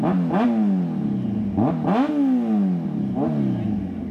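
Kawasaki superbike engine revved in neutral with sharp throttle blips, about four in all: each time the revs shoot up and then fall slowly back.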